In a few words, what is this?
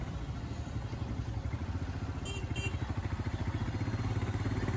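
motorcycle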